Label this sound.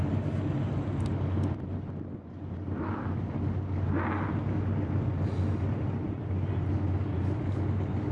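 car engine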